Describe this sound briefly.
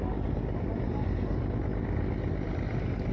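Heavily loaded river passenger launch passing at speed: a steady, loud low engine thrum with the wash of its bow wave, and voices mixed in.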